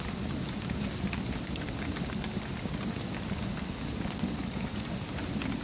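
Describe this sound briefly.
Wood campfire burning, with irregular sharp crackles and pops over a steady soft hiss, a few snaps louder than the rest.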